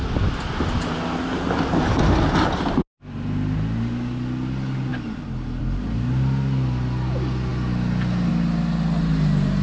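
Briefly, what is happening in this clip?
Off-road vehicle engine running at low revs, its pitch rising and falling again and again as the throttle is worked on a rock trail.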